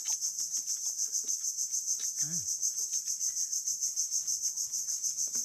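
Insects chirring loudly and steadily in a high, rapidly pulsing drone, with scattered small clicks and a brief low murmur from a person about two and a half seconds in.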